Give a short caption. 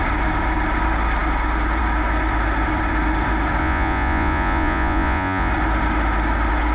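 Super Late Model dirt race car's V8 engine running loudly and steadily, its pitch barely changing, heard from an on-board camera.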